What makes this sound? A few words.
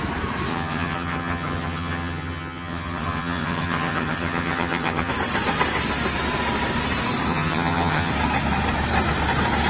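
diesel engine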